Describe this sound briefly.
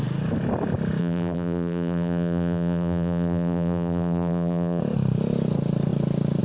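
Small motorcycle engine running while riding.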